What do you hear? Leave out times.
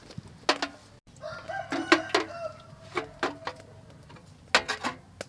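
Small metal cups clinking as they are set down on an aluminium steamer tray.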